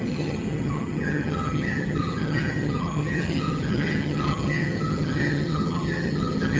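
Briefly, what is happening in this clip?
Sound-art soundtrack.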